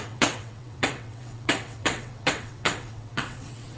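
Chalk striking a blackboard as characters are written: about eight sharp, short taps at uneven intervals, over a steady low hum.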